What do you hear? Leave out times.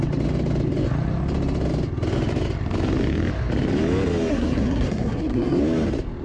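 Honda CR500's two-stroke single-cylinder engine running hard under way, its pitch rising and falling again and again as the throttle is opened and eased off.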